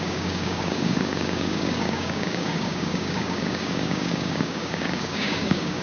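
Domestic cat purring faintly and steadily while it is massaged by hand.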